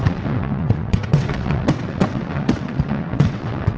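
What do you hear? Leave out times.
Pirotecnia Martí aerial firework display.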